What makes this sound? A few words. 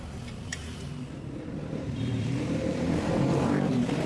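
vehicle engine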